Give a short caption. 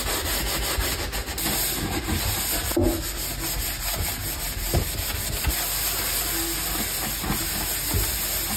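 Sponge scrubbing a soapy stainless steel sink.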